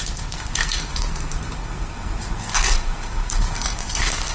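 Foil wrapper of an Upper Deck SPX hockey card pack being torn open and handled: faint, scattered crinkles and rips, the loudest about two and a half seconds in and again near the end.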